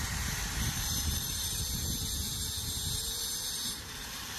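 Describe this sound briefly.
Electric angle grinder grinding a concrete surface: a loud, steady high whine with a motor tone that dips and wavers as the wheel is pressed into the work.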